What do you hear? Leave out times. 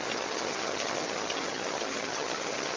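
Steady rain falling on foliage and standing water: an even, unbroken hiss with no pauses.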